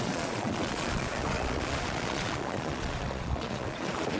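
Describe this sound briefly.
Heavy wind buffeting the microphone over the rush and slap of choppy waves on open water.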